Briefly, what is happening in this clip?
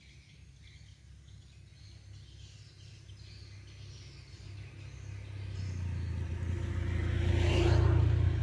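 Insects chirring steadily in a high, rapidly pulsing drone.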